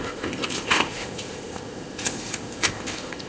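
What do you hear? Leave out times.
A baseball card pack being pulled from its box and handled, the wrapper giving scattered crinkles and rustles.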